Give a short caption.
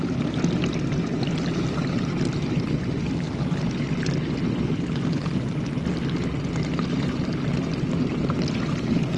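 Bosch 800 Series dishwasher running a wash cycle: a steady rush of water spraying and sloshing inside the tub over a low hum.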